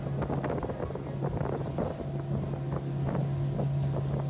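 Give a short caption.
Open aluminium skiff's motor running steadily under way, a constant hum, with frequent irregular slaps of the hull against small waves and wind on the microphone.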